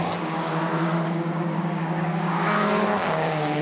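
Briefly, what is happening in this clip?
Audi TT Cup race cars' turbocharged four-cylinder engines running hard through a corner, several at once. The engine notes keep rising and falling as the cars brake, shift gear and accelerate away.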